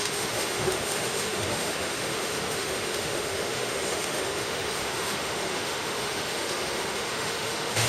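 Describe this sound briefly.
Steady rush of running water.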